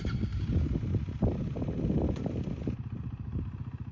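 KTM 390 Duke single-cylinder engine running through its stock exhaust with the factory dB killer in place. It makes a thin, scooter-like note that the owner calls wispy.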